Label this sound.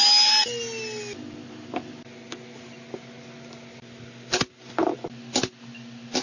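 pneumatic stapler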